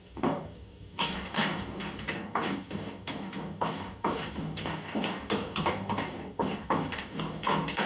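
Wooden spatula stirring almonds and cashews roasting in a little ghee in a non-stick kadhai: repeated light knocks and scrapes against the pan, a few a second, starting about half a second in.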